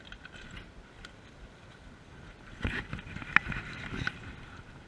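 Moving water splashing and sloshing, growing busier about three seconds in, with several irregular knocks and one sharp click.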